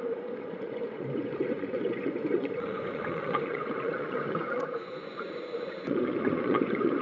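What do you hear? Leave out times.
Scuba diver breathing through a regulator underwater.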